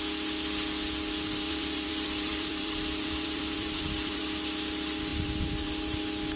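PowRyte 3800R electric pressure washer spraying a 0-degree jet onto pavement: a loud steady hiss of water over the motor and pump's steady humming whine. Shortly before the end the spray cuts off and the motor's pitch drops as it stops.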